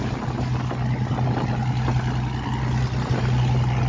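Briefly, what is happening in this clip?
Fishing boat's engine running steadily under way.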